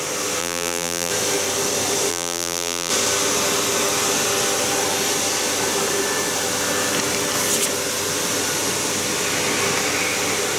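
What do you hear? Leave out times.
Steady whirring machine noise with a low hum underneath from workshop machinery running.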